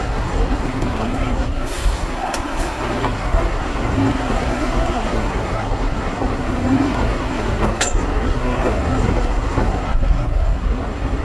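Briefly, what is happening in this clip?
Diesel engine of an 8x8 Tatra trial truck running fairly evenly as the truck crawls over rough ground, with a few short hisses.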